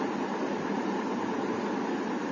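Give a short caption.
Steady background room noise with no speech, an even hiss.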